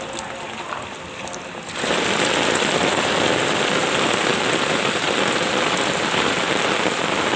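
Floodwater rushing. About two seconds in, the sound jumps to a louder, steady hiss of heavy rain pouring down onto flooded ground.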